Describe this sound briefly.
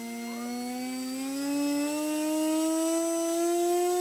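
Turnigy 2836 2350 kV brushless outrunner motor driving a propeller on a Skyfun RC plane.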